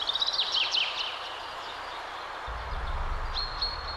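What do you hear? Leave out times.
Meerkats chirping.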